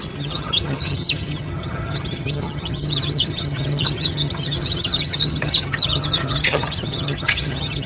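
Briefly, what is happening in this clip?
Many newly hatched Egyptian chicks peeping continuously in short, high cheeps.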